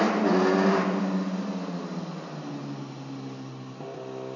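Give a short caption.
Kawasaki Z900RS inline-four running through an Akrapovic titanium slip-on with stainless-steel header, ridden hard.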